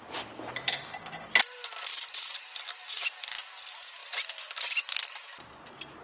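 Socket wrench working the 9/16 bolts on a golf cart's front spring plate, metal clicking and clinking, densest from about one and a half seconds in until near the end.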